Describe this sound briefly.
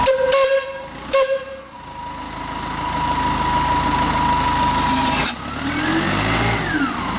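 About 1915 Robb 10 x 10 horizontal steam engine run on compressed air from a compressor.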